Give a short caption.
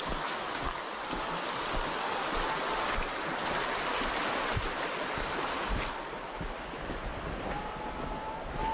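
Shallow rocky river running over stones, with irregular splashing and wind buffeting the microphone.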